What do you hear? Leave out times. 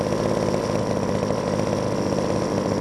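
An engine running steadily.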